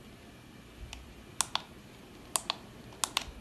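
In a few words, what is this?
remote control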